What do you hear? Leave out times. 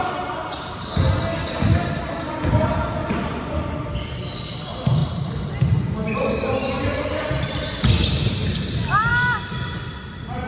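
A basketball bouncing on a sports-hall floor during play, with players' shouts and calls echoing in the large hall.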